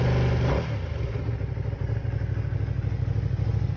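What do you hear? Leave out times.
Ducati Panigale V2's 955 cc Superquadro L-twin idling steadily through its exhaust.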